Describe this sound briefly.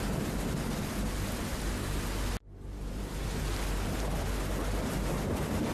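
Steady rain with a deep low rumble under it, a looped ambience track.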